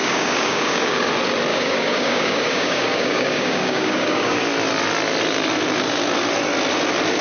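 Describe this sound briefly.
Several junior champ karts racing together, their small engines running hard at high revs in a loud, continuous, overlapping drone whose pitches waver up and down.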